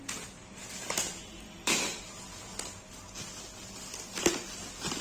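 Clear plastic wrapping on a cardboard parcel crinkling and tearing as hands pull it open, in irregular bursts, the sharpest about one and a half seconds in and again about four seconds in.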